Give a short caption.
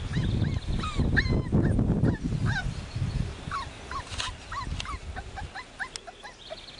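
Young puppies yipping and whimpering in many short, high squeaks.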